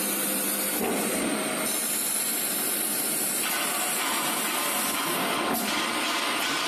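SBT-JV130 glass drilling machine running with a steady hiss. From about three and a half seconds in, the grinding gets fuller as the drill head is lowered and the bit cuts into a round glass disc.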